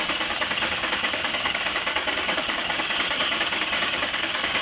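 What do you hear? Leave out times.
Advance Rumely steam traction engine running under load, driving a circular sawmill by a flat belt, with a fast, even beat.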